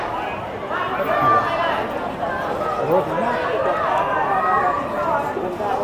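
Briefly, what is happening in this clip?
Indistinct chatter of many people talking at once.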